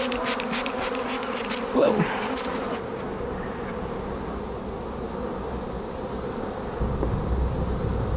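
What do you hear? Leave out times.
Honey bee swarm buzzing with a steady low hum.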